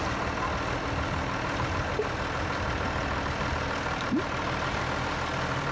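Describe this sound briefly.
Ford farm tractor engine running steadily while towing a loaded boat trailer.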